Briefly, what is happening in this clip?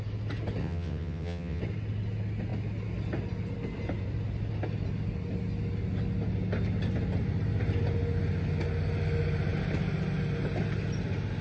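Train rolling on the rails, wheels clicking repeatedly over rail joints.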